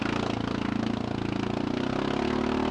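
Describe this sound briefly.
Arctic Cat ATV engine revving hard as it pulls through deep mud.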